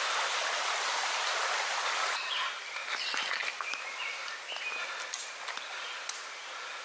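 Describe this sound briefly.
Shallow stream rippling steadily over a rocky riffle.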